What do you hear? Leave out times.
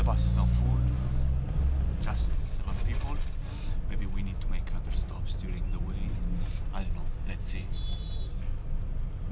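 Steady low rumble of a bus engine and road noise heard inside the moving bus's cabin, with scattered small rattles and knocks.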